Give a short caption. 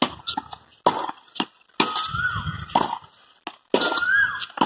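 Tennis rally on a hard court.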